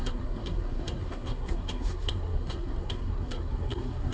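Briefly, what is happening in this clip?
A truck's turn indicator clicking at a regular steady rate inside the cab, over the low steady hum of the engine idling while the truck stands waiting to turn right.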